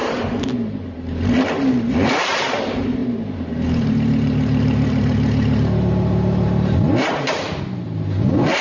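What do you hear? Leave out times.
Lamborghini Huracán's 5.2-litre V10 running through a newly fitted Fabspeed exhaust just after its first start.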